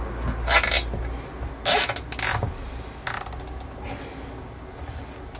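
Nylon zip ties being pulled tight, the ratchet teeth giving about five short zipping rasps.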